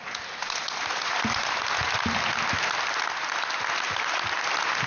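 Crowd applauding: dense clapping that swells up about half a second in and holds steady.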